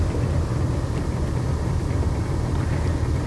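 A boat's motor idling with a steady low rumble.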